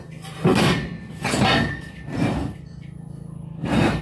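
Sharp knocks of hand work on wood: one strike at the start, three strong ones in an even rhythm about a second apart, then a pause and one more near the end.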